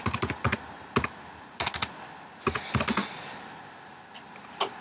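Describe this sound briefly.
Typing on a computer keyboard: keystrokes in quick runs with short pauses between them.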